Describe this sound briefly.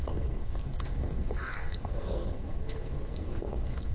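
Close-miked eating sounds: biting and chewing mouthfuls of mutton curry and rice eaten by hand, with many small clicks.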